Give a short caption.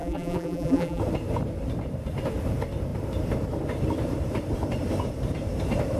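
Six-car Queensland Rail electric multiple unit passing and pulling away: a steady rumble of wheels on rail with a humming drone that fades as the train recedes.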